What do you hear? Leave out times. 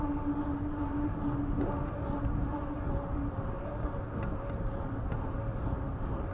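Mountain bike rolling along a paved trail: a steady buzzing hum from the tyres on the asphalt, over wind rumble on the microphone.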